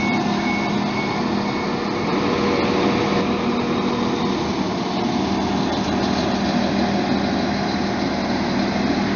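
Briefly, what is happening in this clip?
Diesel multiple unit's engines running as the train pulls along the platform close by, the engine note rising as it accelerates.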